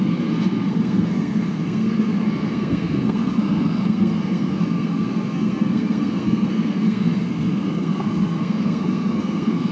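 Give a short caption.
Propane burner on a metal-melting furnace running steadily with a constant, low rush of flame and air. The burner is set to run rich.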